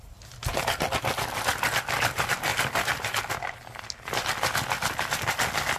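Tumbling rocks and filler clattering inside a sealed rubber rock-tumbler barrel as it is shaken and turned by hand: a fast, dense rattle in two bursts with a short break in the middle.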